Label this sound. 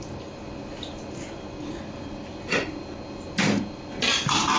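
spoon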